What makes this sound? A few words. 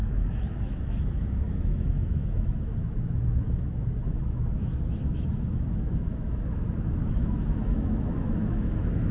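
vehicle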